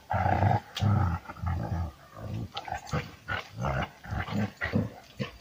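A dog barking in a rapid run of loud barks, about two to three a second, that stops shortly before the end.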